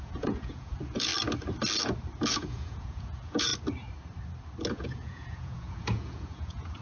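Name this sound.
ratchet wrench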